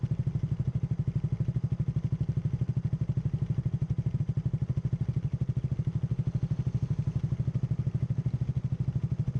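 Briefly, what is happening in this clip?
Motorcycle engine idling close to the microphone with a steady, even beat.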